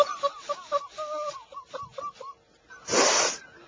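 A man laughing helplessly, unable to stop: a high-pitched, wheezing laugh in a run of short squeaky pulses. About three seconds in he draws a loud, breathy gasp.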